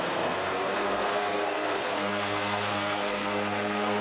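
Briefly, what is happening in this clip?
Dornier 228's twin Garrett TPE331 turboprop engines running close by as the plane taxis and turns, a high turbine whine over the propeller drone.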